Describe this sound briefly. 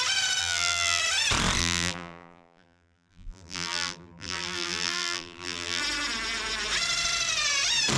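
Handheld power drill run in a series of trigger pulls.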